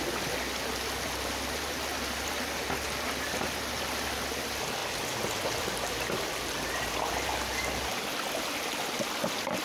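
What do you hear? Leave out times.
Shallow rocky stream trickling and babbling steadily. A meat cleaver knocks on a wooden chopping board as pork fat is cut.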